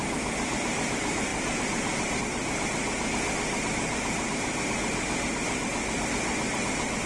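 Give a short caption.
Woven label loom weaving at speed: a loud, fast, even mechanical clatter that never lets up, with a steady high hum running under it.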